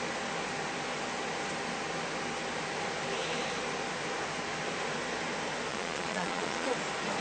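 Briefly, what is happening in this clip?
A steady, even hiss with a faint hum under it and no change in level.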